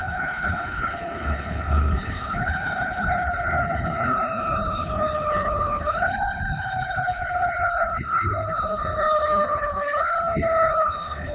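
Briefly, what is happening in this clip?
Fire engine's Federal Q mechanical siren winding slowly down in pitch, brought back up by three short rises, with low air-horn blasts underneath.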